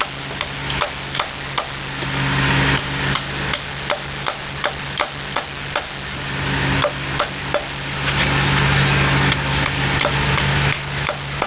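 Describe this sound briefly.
Fox ST3-F survival knife chopping into a wooden stake to sharpen it to a point.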